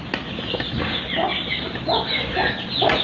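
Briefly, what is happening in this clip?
Chickens clucking and peeping steadily in the background, many short falling calls. A few sharp knocks come as raw potato sticks are tipped from a plastic plate into an aluminium pot.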